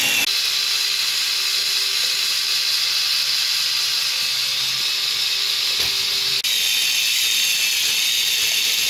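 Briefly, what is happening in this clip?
A steady hiss, mostly high-pitched, with no clear mechanical rhythm.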